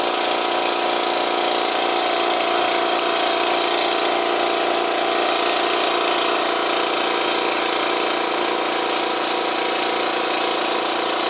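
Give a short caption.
Small electric air compressor running steadily with a hum and hiss as it inflates an electric scooter's 10-inch inner tube.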